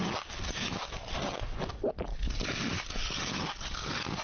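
Close-miked crunching of freezer frost as a large chunk is bitten into and chewed, a dense run of crisp crackling crunches.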